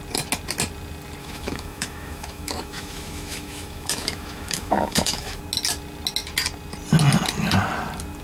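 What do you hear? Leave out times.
Small metal tools clicking and scraping against a laptop hard drive's head-actuator magnet assembly as it is pried at: irregular sharp ticks and taps, some in quick little clusters.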